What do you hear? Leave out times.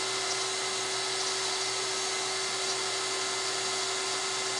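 DeWalt compact router on a LowRider CNC running a steady high-pitched whine while it cuts into a sheet and the gantry carries it along the table.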